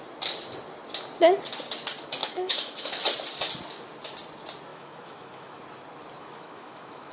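A small dog's claws clicking rapidly and irregularly on a hardwood floor as it hops about on its hind legs. The clicking stops about three and a half to four and a half seconds in.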